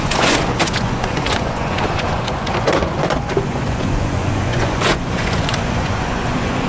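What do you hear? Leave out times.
Shopping being loaded into an SUV's rear cargo area: several sharp knocks and rustles as packages and bags are set down and handled, over a steady low rumble.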